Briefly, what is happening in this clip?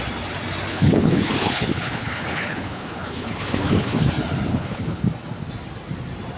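Road traffic noise from passing vehicles.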